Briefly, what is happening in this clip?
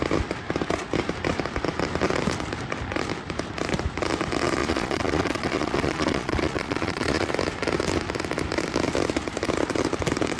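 Aerial fireworks display in full barrage: shells launching and bursting in a rapid, unbroken run of overlapping bangs.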